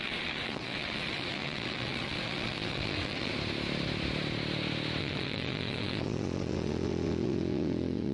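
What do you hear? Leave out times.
Steady rush of a shallow river running over rocks and small rapids.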